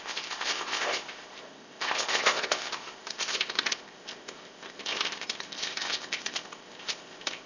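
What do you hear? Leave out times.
Clear plastic bags holding model-kit runners crinkling and crackling as they are handled, in irregular bursts with short pauses between.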